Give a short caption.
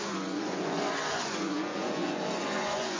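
Several dirt-track race cars running hot laps on a clay oval, their engines at full racing revs.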